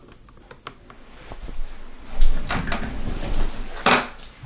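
Handling noise, a low rumble with a few sharp clicks and knocks, as a power supply lead is plugged into a bare laptop motherboard's power connector on a desk.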